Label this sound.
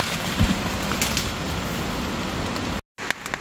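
rain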